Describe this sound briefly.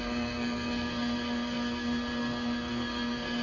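A steady, unchanging electrical-sounding hum: one low tone with many overtones above it.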